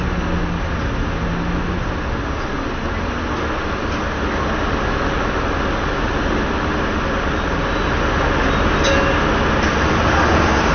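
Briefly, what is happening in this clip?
City bus running in traffic, heard from inside the cabin: a steady engine and road rumble, with a low engine drone that rises and falls in pitch as the bus speeds up and slows.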